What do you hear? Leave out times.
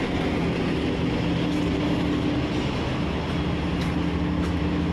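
Steady mechanical drone of a running machine, with a constant low hum.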